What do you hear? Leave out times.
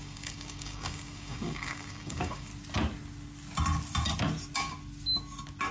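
Oil sizzling in a frying pan under a pancake, with a spatula scraping and knocking against the pan and sharp clanks as the pan is handled.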